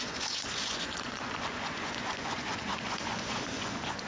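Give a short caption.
Mini rex rabbit biting into and crunching a piece of apple.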